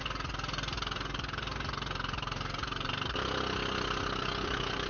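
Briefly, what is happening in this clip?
Small engine of a motorized outrigger boat running steadily under way, with water rushing and splashing along the hull.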